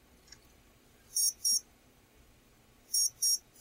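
A quadcopter motor's speed controller sounding short, high-pitched double beeps, two pairs about two seconds apart. This beep beep is the error signal that the supply voltage is wrong, here 5 volts, which is too low.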